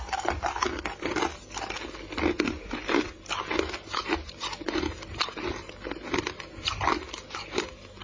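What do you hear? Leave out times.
Freezer frost being bitten and chewed close to the microphone: a steady, irregular run of crunches.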